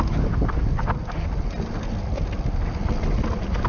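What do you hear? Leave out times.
Wind buffeting the camera microphone as a mountain bike descends a dirt trail at speed, with tyres running over dirt and many sharp rattles and clicks from the bike.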